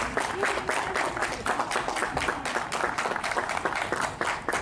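A group of guests clapping their hands together in a quick, even beat.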